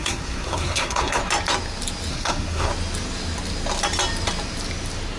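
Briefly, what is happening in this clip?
Someone eating by hand from a steel plate: irregular sharp clicks and smacks from chewing and from fingers working the plate, over a steady low hum.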